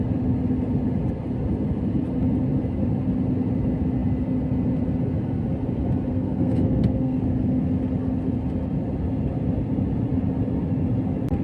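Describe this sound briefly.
Steady engine and airflow noise inside the cabin of an Airbus jet airliner in flight, its turbofan engines running evenly.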